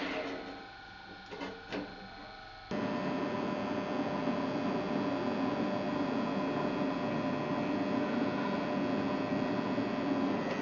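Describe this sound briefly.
A metal-cutting bandsaw running.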